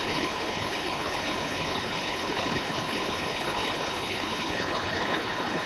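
Fire truck engine idling, a steady, even drone.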